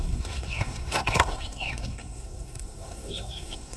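Birds chirping: a few short falling chirps in the first couple of seconds, then three quick higher notes near the end. A brief clatter comes about one and a half seconds in.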